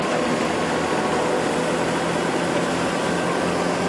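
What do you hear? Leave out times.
A stationary crop thresher running steadily at full speed as sheaves are fed into it: a loud, even mechanical rushing noise from its spinning drum and the straw passing through, with a faint steady hum underneath.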